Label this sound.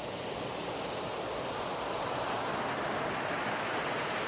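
surf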